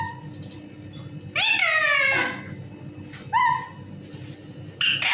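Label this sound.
parakeet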